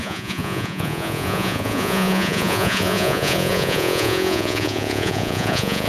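Trials motorcycle engine revving up and down in quick bursts as the bike climbs a rocky section, getting louder as it comes close.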